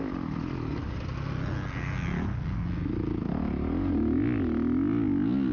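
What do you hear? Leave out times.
Motocross dirt bike engine under hard riding, revving up through the gears with its pitch climbing and falling again and again.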